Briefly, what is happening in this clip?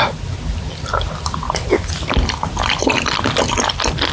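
Close-miked wet chewing and biting of spicy seblak with meatballs and noodles, a steady run of small mouth clicks.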